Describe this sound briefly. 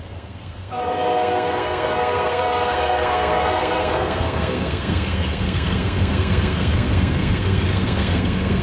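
Freight locomotive horn, on a CSX rebuilt CM44AH, blowing a long blast, a short one and a final long one as the train comes by. After the last blast come the steady rumble and clatter of the freight cars rolling past.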